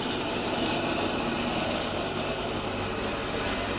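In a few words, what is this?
freight train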